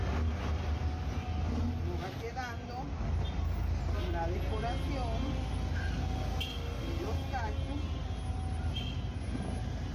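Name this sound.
traffic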